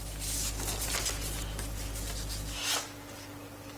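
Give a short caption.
Paper rustling as it is handled and unfolded.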